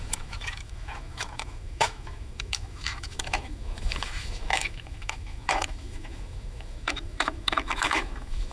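Scattered light clicks and clacks of handling a Radical Firearms FR16 AR-15 and its magazine while a fresh magazine is readied. A quick run of sharper clicks comes about seven and a half seconds in.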